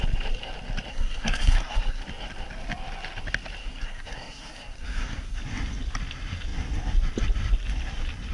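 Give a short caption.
Mountain bike ridden over a rough dirt forest trail: tyre noise and frequent knocks and rattles from the bike over bumps, with wind rumbling on the bike-mounted camera's microphone.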